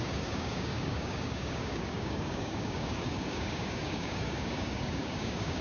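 Floodwater gushing out through a full reservoir's spillway gates: a steady, loud rush of water.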